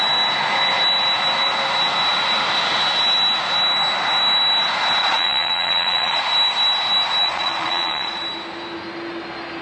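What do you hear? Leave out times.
Jet airliner engines running: a loud, steady rush with a high-pitched whine.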